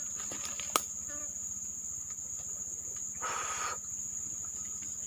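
Forest insects chirring in a steady, high-pitched drone, with a sharp click about a second in and a short burst of rustling noise about three and a half seconds in.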